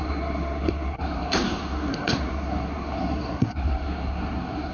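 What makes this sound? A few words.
bowling machine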